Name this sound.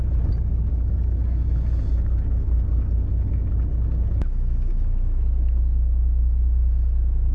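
boat engine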